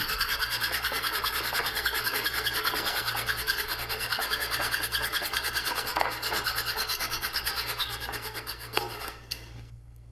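Hand hacksaw cutting through the cast-aluminium tail housing of a Ford ZF5 transmission, sped up: rapid, even rasping strokes that stop shortly before the end.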